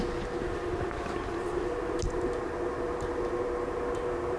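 Steady electrical hum of the laser bench equipment, holding two steady tones. A single sharp click comes a little over two seconds in as the hand-held laser power meter is handled.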